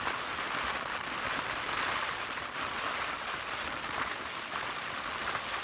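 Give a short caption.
Steady rush of wind and wheel-on-rail noise from the Maurya Express running at speed, heard from an open coach door.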